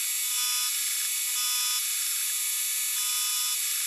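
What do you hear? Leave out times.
Milling machine's end mill cutting a metal key blank down to a scribe line.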